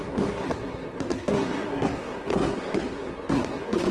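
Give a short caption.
Fireworks display: a dense, loud run of sharp bangs and crackles from aerial shells bursting overhead.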